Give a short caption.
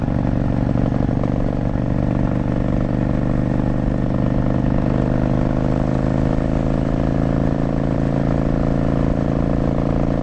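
Kawasaki Vulcan VN750 V-twin motorcycle engine running under way.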